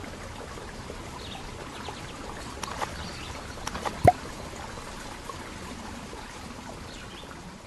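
Water trickling like a small stream, with a few faint bird chirps and a single sharp water plop about three and a half seconds in; it fades out near the end.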